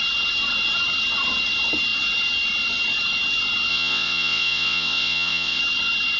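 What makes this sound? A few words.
background noise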